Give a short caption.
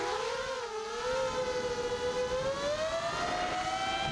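Whine of an FPVModel ZMR180 quadcopter's four 2204 brushless motors spinning Dragonfly 4045 bullnose props, heard from the onboard GoPro. It starts as a low, steady armed idle.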